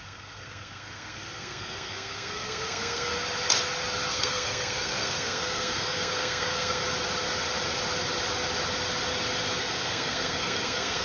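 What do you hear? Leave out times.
Small DC electric fan spinning up and running.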